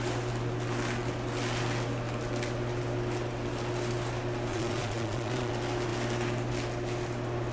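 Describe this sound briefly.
Steady hum of a paint booth's ventilation fan, with a cloth swishing in short, irregular strokes as it is wiped over the primed fiberglass body and the plastic masking.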